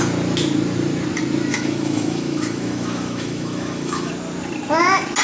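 Drinking water poured from a plastic pitcher into a metal cup, with light clicks and a sharp clink of the cup near the end.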